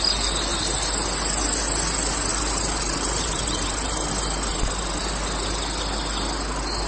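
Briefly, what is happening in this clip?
Cicadas and other insects: a steady high-pitched drone.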